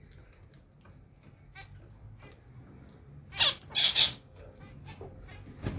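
Zebra finches calling: three loud calls in quick succession a little past halfway, with softer chirps and a few small clicks around them.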